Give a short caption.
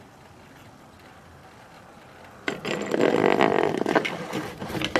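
Sewer camera push cable being fed into the sewer line, scraping and rattling, with the camera head knocking along the pipe.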